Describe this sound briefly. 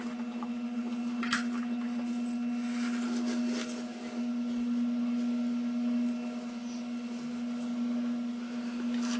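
A steady hum on one low pitch with evenly spaced overtones, holding throughout, with faint rustling and a few light clicks as the fluffy fibre damping material is pulled out of a speaker cabinet.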